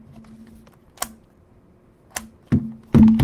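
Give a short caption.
Clicks and knocks of AA batteries being fitted into a Nikon L35AF2 compact camera's battery compartment, along with the plastic camera body being handled.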